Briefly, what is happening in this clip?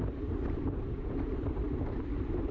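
Steady, loud wind rush over the microphone of a camera riding on a racing bicycle at speed.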